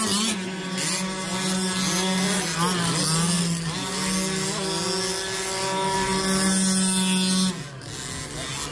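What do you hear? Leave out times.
Small two-stroke petrol engines of 1/5-scale RC cars running on a dirt track, one held at a steady high rev for most of the time while another revs up and down over it.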